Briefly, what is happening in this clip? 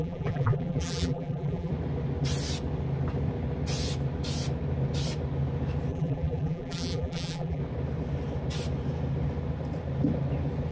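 Aerosol can of Testors Extreme Lacquer spraying in about ten short bursts as light mist coats go on, over the steady hum of a spray booth's exhaust fan.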